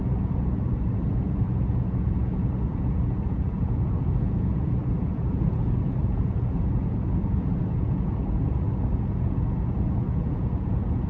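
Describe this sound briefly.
Car driving at steady speed: a continuous low rumble of engine and tyre noise that holds even throughout.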